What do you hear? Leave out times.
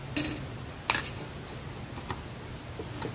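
Small, sharp ticks and clicks of thin etched-steel model-kit pieces being bent and handled between the fingers, coming irregularly, about eight in all.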